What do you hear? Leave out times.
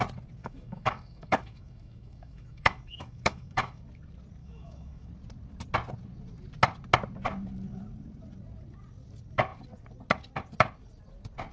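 A large, heavy knife chopping a raw chicken into pieces on a round wooden chopping block: sharp single chops at an uneven pace, in runs with short pauses between them.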